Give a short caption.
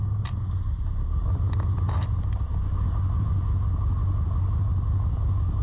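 A car engine running steadily as the car rolls slowly along, heard from inside its cabin as a deep, even hum.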